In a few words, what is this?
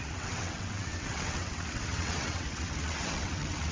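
fountain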